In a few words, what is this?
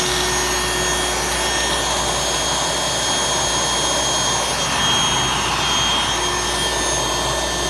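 vacuum cleaner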